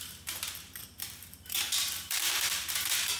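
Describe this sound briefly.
Pointed metal root tool scraping and raking granular bonsai soil out of a small shinpaku juniper's root ball, in irregular gritty strokes.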